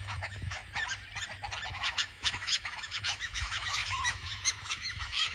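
A busy chorus of short, high-pitched animal squeaks and chirps, many overlapping and coming several times a second, over a low steady rumble.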